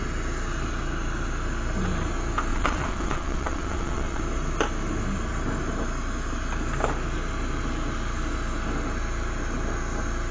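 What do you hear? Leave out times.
Lampworking bench torch burning with a steady hiss while a glass ball is heated in its flame, with a few faint light ticks.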